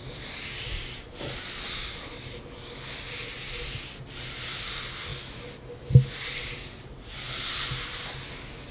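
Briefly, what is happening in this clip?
Whiteboard eraser rubbing across a whiteboard in repeated swishing strokes.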